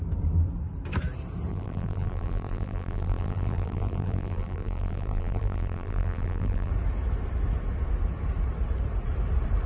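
Car driving, heard from inside the cabin: steady road and engine rumble, with a single sharp click about a second in.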